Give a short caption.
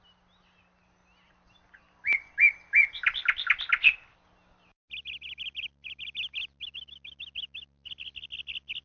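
Bird calling: runs of rapid, high chirping notes, broken by short pauses.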